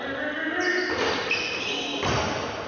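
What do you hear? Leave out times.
Basketball being dribbled on a hardwood gym floor, with sneakers squeaking and players calling out, all echoing in a large gymnasium.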